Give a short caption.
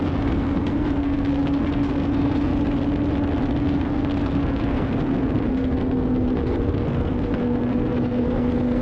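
Motorcycle engine running steadily at highway cruising speed, under heavy wind and road noise on the microphone.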